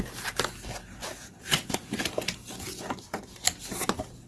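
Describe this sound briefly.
Cardboard camera box being handled and slid open by hand: irregular scrapes, taps and rustles of card on card.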